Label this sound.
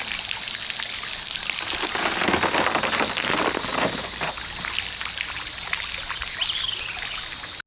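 water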